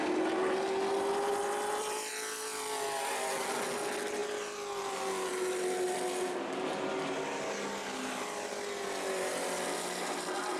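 Racing-truck engine running at speed around an oval, its pitch slowly rising and falling through the laps. There is a sweeping pitch change about two seconds in, as a vehicle passes.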